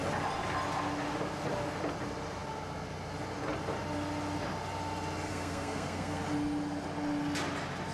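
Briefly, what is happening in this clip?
Liebherr 946 hydraulic excavator working: the diesel engine runs steadily under load while a steady hydraulic tone comes and goes. Crunching and a few sharp cracks come from the house being torn down.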